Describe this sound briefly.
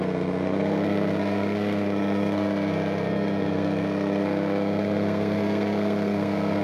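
Heavy truck's diesel engine running on its engine brake, holding the loaded truck back on a steep downhill grade. A loud, steady sound.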